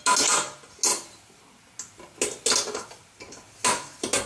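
Stainless steel mixing bowl clinking and knocking against the metal bowl-lift arms of a KitchenAid stand mixer as its tabs are fitted over the pins, in several separate sharp clanks.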